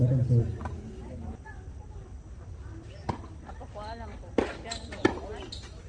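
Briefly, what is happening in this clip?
Tennis ball struck by rackets and bouncing on a hard court during a doubles rally.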